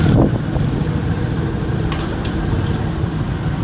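Motorcycle engine running steadily in street traffic, a low rumble.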